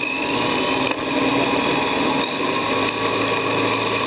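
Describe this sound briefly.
Radio-controlled drift car heard from a camera mounted on it: a loud, steady rush of motor and tyre noise as it drives and slides, with a motor whine that rises in pitch now and then.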